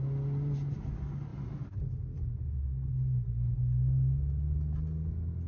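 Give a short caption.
Honda Civic Si (11th generation) with its 1.5-litre turbocharged four-cylinder, heard from inside the cabin while driving. The engine and exhaust note rises in pitch under acceleration several times and falls back between the pulls, over a low drone at cruising speed.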